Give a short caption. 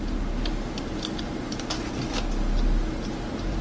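Light, scattered clicks and taps of fingers handling a tablet's opened internals, pressing down flex cables and their connectors, over a low steady hum.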